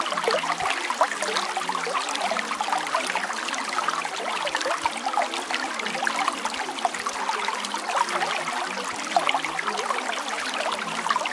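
Steady trickling of running water, a continuous stream of small splashes and gurgles.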